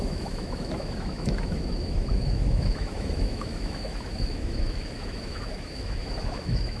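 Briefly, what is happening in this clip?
Deep, uneven low rumble with faint scattered clicks, and a thin, steady high-pitched tone above it.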